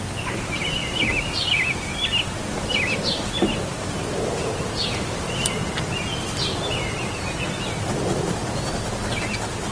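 Wild birds chirping in short, repeated calls over a steady outdoor background hiss.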